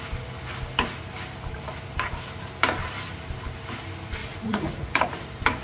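Wooden spatula stirring and scraping minced beef, tomato and kidney beans around a non-stick frying pan, in irregular strokes about once a second, over the steady sizzle of the mince frying.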